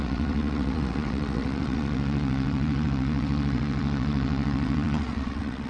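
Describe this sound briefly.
Craftsman riding lawn tractor's Briggs & Stratton Vanguard V-twin engine running steadily as the tractor is driven.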